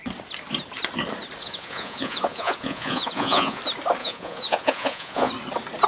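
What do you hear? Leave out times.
Chickens clucking, with many short, falling high-pitched cheeps, over black pigs feeding at a trough with scattered clicks and knocks.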